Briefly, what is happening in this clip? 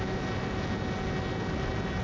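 Electric motor and propeller of an S800 flying wing in flight: a steady propeller whine with several tones over a heavy rush of wind, the pitch shifting slightly a couple of times.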